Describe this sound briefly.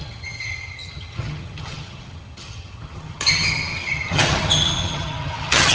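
Badminton rally on a wooden indoor court: sharp racket strikes on the shuttlecock and footfalls, with short high squeaks from court shoes, echoing in a large hall.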